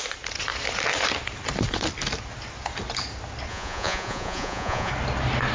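Hands handling a small homemade blue squishy toy, making crinkly clicking sounds, with one sharp click about one and a half seconds in. A low rumble builds in the last couple of seconds.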